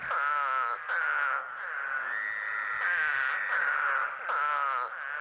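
Eastern spadefoot toads calling: a run of short, pitched "burr" calls, several overlapping, some falling in pitch.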